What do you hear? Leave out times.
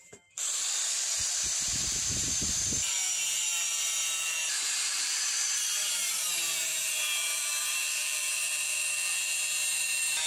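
Handheld angle grinder with an abrasive disc grinding a steel knife blade made from chainsaw bar steel: a loud, steady high whine and hiss, the whine changing pitch several times.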